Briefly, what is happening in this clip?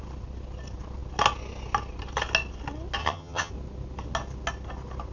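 Aluminium tubes and joints of a folding camping table clicking and clinking against each other at irregular intervals as the frame is folded and slotted together.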